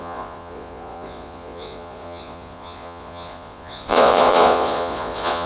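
Airsoft gunfire: three loud, sharp pops in quick succession about three and a half seconds in, followed by quieter scattered cracks and knocks. Before that, faint repeated high chirps.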